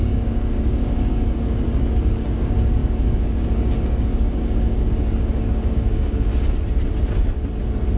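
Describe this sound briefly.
Scania single-deck bus under way, heard from inside the passenger saloon.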